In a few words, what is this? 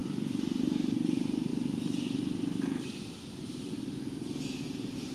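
motor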